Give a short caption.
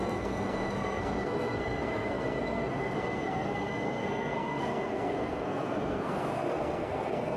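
WMATA Metrorail train running through an elevated station, with a steady rumble of wheels and motors throughout. A falling motor whine comes as the train slows, and a steady whine follows while it stands.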